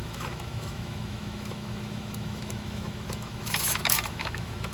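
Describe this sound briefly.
Scattered small clicks and taps of a screwdriver and hard plastic parts as screws are taken out of the bottom of a toy RC tank, over a steady low background hum.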